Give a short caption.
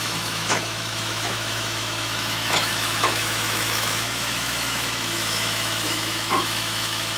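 Steady hum of small electric motors in RC model construction machines, a model screening plant's conveyor and an RC excavator, with scattered sharp clicks and ticks of grit and small stones dropping off the conveyor into a plastic dump bed.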